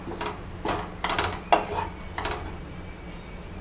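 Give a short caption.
Wooden spatula scraping and knocking against a nonstick kadai while flour is stirred and roasted on a low flame, in irregular strokes with a few louder knocks.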